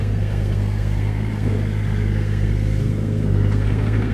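Noisy excavator engine running with a steady low drone.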